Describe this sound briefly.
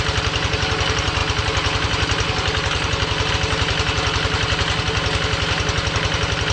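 Kubota two-wheel hand tractor's single-cylinder diesel engine running steadily under load as it plows a flooded rice paddy, with a fast, even chug.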